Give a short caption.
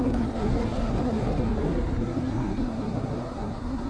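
Brushless quadcopter's motors and propellers running with a steady hum whose pitch drifts up and down with throttle, over heavy wind rumble on the onboard microphone.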